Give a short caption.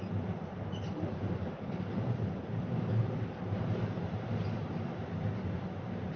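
Steady low rumble of a ferry under way, heard on board: the ship's engine drone and hull vibration with an even rushing noise above it.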